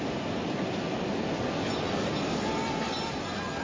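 Steady trackside ambience from a biathlon course microphone: an even noisy hiss with no distinct events.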